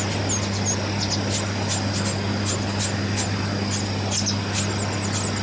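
Brown-headed honeyeater nestlings begging at the nest: short, high, thin calls, about three a second, coming faster in a quick run near the end, over a faint steady high whine.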